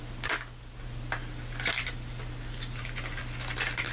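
A small makeup palette sampler being worked open by hand: a sharp click about half a second in, a short crinkle of packaging near two seconds, then light clicks and rustling toward the end.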